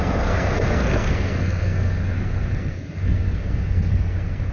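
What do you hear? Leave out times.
Steady low rumble of vehicle engines around a parking lot.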